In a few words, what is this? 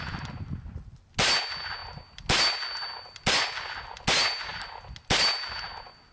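gunshots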